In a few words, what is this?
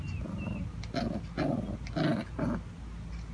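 dog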